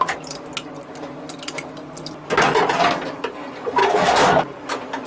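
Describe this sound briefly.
A pull-tab soup can being opened with small metallic clicks.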